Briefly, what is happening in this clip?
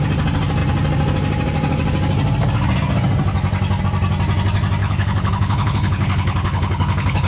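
Motorcycle engine running steadily on a ride.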